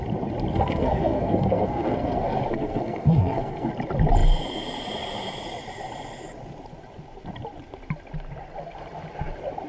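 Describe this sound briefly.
Scuba diver breathing underwater through a regulator.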